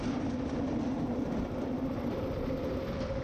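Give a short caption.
Murray go-kart's Predator small engine, its governor removed, running steadily under way with a constant hum.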